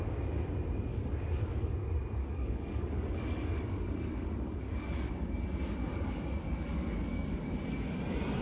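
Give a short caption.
Boeing C-17 Globemaster III making a low, slow flyby on its four turbofan engines.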